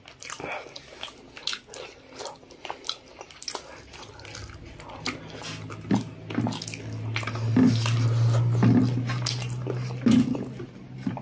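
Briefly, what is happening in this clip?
Close-up mukbang eating by hand: chewing and biting of rice, chicken and beef, with scattered short clicks and fingers working the food on a steel plate.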